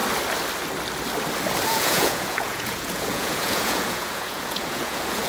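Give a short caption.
Steady rushing noise of a shallow stream mixed with wind buffeting the microphone, swelling briefly a few times.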